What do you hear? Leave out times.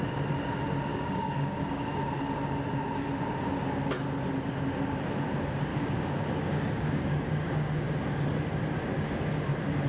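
Sendai Subway Tozai Line linear-motor train running through a tunnel, heard from inside the car: a steady rumble with a low hum and a few faint clicks.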